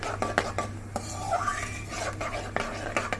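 Metal ladle scraping and clinking against an iron kadai, stirring fennel seeds frying in hot coconut oil. Irregular sharp clicks throughout, with a hiss of frying between about one and two and a half seconds in.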